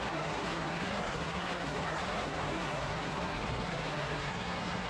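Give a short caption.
Steady rushing of flowing water, an even, unbroken noise that starts abruptly.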